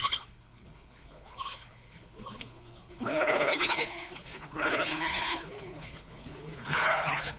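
Racka sheep bleating, about five wavering calls in a row, each half a second to a second long, the loudest near the middle and end.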